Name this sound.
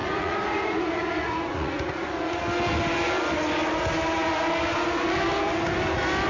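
motorcycle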